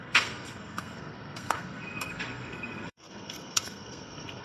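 Metal ladle knocking and scraping against a steel kadhai as chicken curry is stirred: several sharp clinks, the loudest just after the start and one leaving a short ringing tone, over a steady hiss. The sound cuts out for an instant about three seconds in.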